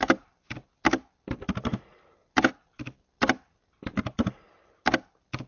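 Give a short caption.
Typing on a computer keyboard: irregular clusters of sharp key clicks as numbers and spaces are entered.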